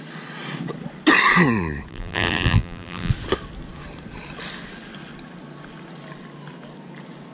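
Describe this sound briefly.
A man coughing and clearing his throat.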